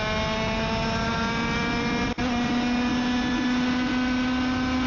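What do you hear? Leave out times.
A 100cc two-stroke kart engine heard onboard at race pace.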